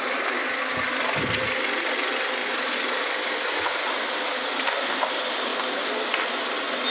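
Steady road and tyre noise with the engine running, heard from inside the cabin of a moving Toyota Alphard, with a few faint ticks. There is no knocking from the freshly repaired electric power steering rack.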